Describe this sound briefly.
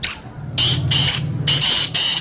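Black francolin (kala teetar) calling.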